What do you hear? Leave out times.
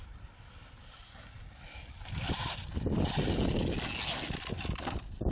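Brushless-converted HPI Savage RC monster truck driving over dirt and gravel toward the listener.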